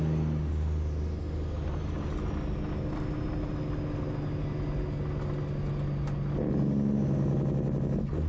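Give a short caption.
Freightliner Classic XL semi-truck's straight-piped diesel engine running under load.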